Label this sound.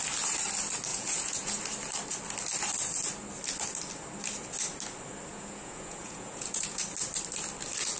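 candy wrapper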